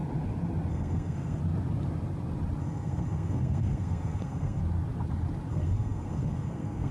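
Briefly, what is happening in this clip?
Road and engine noise heard from inside a moving car.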